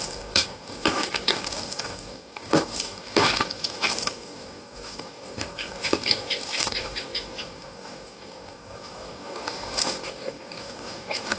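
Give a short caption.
Close-miked eating of noodles: soft chewing with sharp clicks of a metal fork against the plate.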